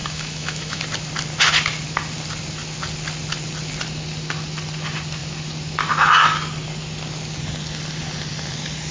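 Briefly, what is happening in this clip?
Chef's knife chopping fresh sage and mint on a plastic cutting board.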